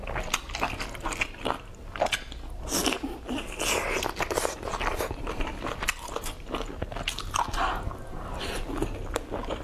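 Someone chewing and eating dumplings with their mouth: a steady run of wet smacks and clicks.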